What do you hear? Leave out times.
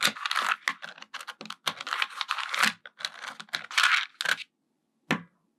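Small magnetic balls clicking and snapping together as strips of them are laid down and stacked, in quick runs of sharp clicks broken by short pauses.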